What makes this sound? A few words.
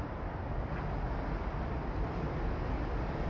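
vehicle noise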